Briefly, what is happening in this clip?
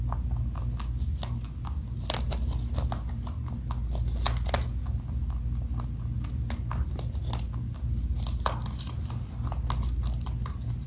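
Pet rabbit gnawing on a rattan ball and a bundle of wooden chew sticks: irregular small crunching clicks.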